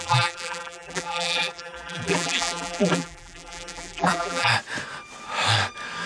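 A man coughing and gasping in several short, laboured fits, his breathing hoarse and strained, as of someone badly hurt.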